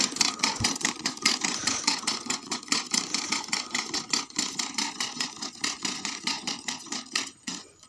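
Small engine of a walk-behind field machine running with a fast, rattling chug. It fades as the machine moves away and cuts off near the end.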